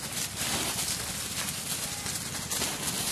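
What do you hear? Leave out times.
Dry leaf litter rustling and crackling as a macaque rolls on its back and scrambles on the ground.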